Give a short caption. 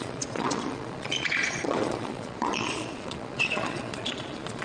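A long tennis rally on a hard court.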